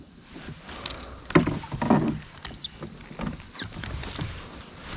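Scattered light knocks and clicks of fishing gear against an aluminum boat, coming at irregular moments, with faint water noise around the hull.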